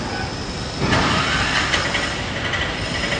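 Steady background room noise and hiss in a pause between speakers, with a brief swell of broad noise about a second in.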